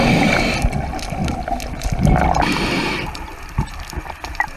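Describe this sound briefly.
Scuba diver's regulator underwater.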